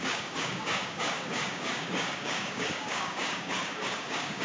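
Nickel Plate Road 765, a 2-8-4 Berkshire steam locomotive, working ahead of the train, its exhaust chuffing about four times a second, over the steady rumble of the passenger car running on the rails.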